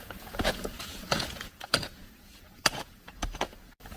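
Small hand pick striking and prying into a bank of crumbly shale and loose stone, about six blows roughly two-thirds of a second apart, each a sharp knock with rock clattering.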